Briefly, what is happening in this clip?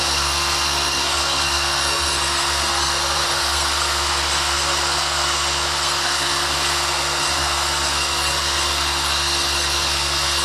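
Corded electric drill running at a steady speed, turning an oil pump priming tool to drive the oil pump of a 383 stroker engine. This is the oiling system being primed, with oil pushed through the engine before its first start.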